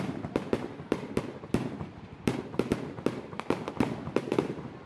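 Fireworks display: a rapid, irregular string of aerial shell bursts, about three or four bangs a second, each trailing off in a short echo.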